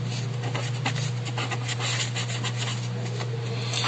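Marker pen writing, faint quick scratchy strokes as words and arrows are written out, over a steady low electrical hum.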